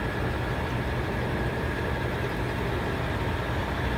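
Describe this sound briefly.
53-inch by 20-foot Poreba engine lathe running under power.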